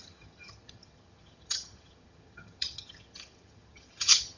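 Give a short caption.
Close-up eating sounds: chewing with scattered wet lip smacks and clicks as fingers go in and out of the mouth.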